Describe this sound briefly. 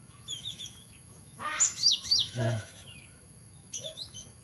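Gelatik batu (cinereous tit) singing.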